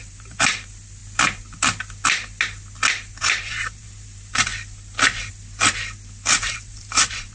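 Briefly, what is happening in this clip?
Kitchen knife chopping onion on a wooden cutting board.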